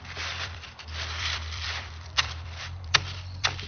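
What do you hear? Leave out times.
Crushed unsweetened cornflakes crunching and rustling as a batter-coated sausage is rolled and pressed into them on an aluminium tray.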